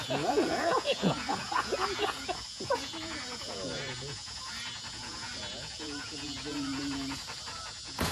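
Low men's voices and laughter, then a single sharp crack about eight seconds in from a recurve bow being shot, followed by loud excited exclamations.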